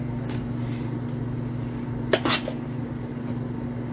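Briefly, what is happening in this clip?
A spoon scooping sauce and tapping against plastic containers.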